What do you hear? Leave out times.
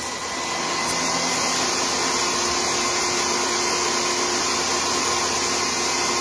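Portable table saw running with a steady motor whine while its blade cuts through pieces of cedar.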